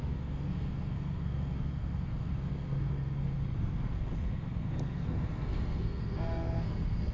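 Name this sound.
truck engine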